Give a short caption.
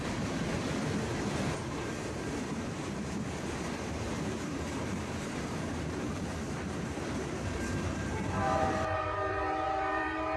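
Freight train cars rolling past, a steady rumble and clatter of wheels on the rails.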